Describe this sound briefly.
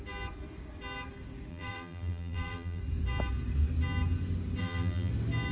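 Rhythmic beeping: several steady tones pulsing evenly over and over.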